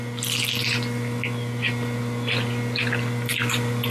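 Close-miked biting and chewing of a lettuce-wrapped burger: soft crisp crunches and wet mouth clicks, denser in the first second and then scattered irregularly, over a faint steady low hum.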